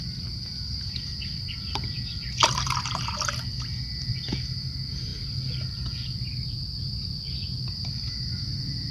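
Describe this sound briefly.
A steady high insect drone, like crickets, under a few light handling sounds.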